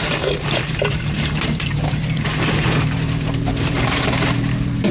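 Thick red liquid being poured from a handheld vessel into a tall cup, coming in spells, with a few light knocks of the containers against each other.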